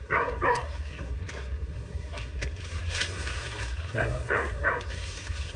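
A dog barking: two quick barks just after the start and three more around four to five seconds in. Between them come a few sharp clicks of hand pruning shears snipping branches.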